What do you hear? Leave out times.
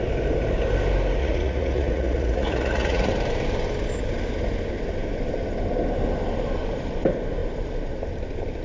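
Steady road and traffic noise from a car driving through city streets: a continuous low rumble of engine and tyres.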